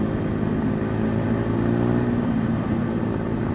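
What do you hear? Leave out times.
MRF 140 RC pit bike's single-cylinder four-stroke engine running steadily under way.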